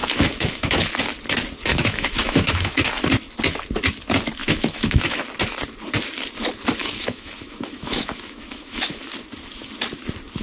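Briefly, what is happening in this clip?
Hand hoe chopping repeatedly into red clay soil, with loose earth crumbling and scattering.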